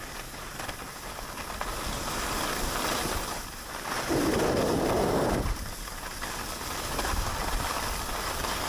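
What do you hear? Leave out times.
Wind buffeting the camera microphone while skiing, mixed with the hiss and scrape of skis sliding over packed, groomed snow.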